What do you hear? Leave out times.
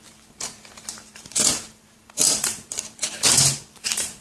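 Thick card die-cuts handled and laid down on a tabletop: about six short bursts of light tapping and paper rustling, with quiet in between.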